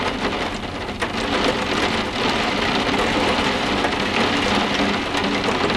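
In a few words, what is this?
rain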